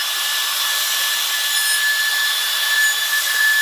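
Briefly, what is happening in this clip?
Table-mounted wood router running, edge-routing a wooden board: a steady high whine that starts suddenly and dips briefly in pitch a few times.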